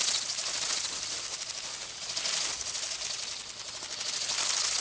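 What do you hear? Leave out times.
Bionic Bird robotic flapping-wing bird in flight, its motor-driven wings making a fast buzzing rattle.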